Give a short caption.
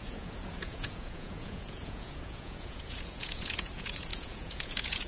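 Insects trilling steadily and faintly, with scattered snaps of dry sticks being handled.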